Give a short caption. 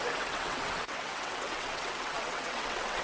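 Shallow, rocky creek running over stones, a steady rush of water.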